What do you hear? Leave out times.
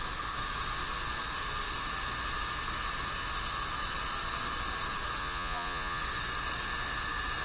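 Steady hiss of dental equipment running, with a few faint steady whistling tones above it.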